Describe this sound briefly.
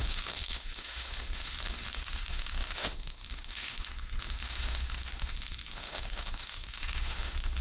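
Crunchy bingsu slime being squished and worked, a dense run of crackling crunches from the beads in the slime. It stops briefly a few times.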